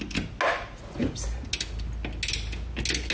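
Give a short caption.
Hand ratchet wrench clicking in short, irregular runs as it tightens the mounting nuts of a new master cylinder on the brake booster.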